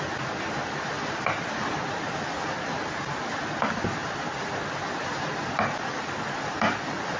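Chef's knife cutting through long eggplants onto a wooden cutting board: four sharp knocks of the blade hitting the board, one to two seconds apart, over a faint steady hiss.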